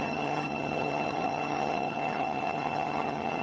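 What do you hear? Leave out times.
Thameslink Class 700 electric train pulling out of an underground platform, its motor whine slowly rising in pitch as it gathers speed, over a steady high-pitched squeal and the rumble of the wheels.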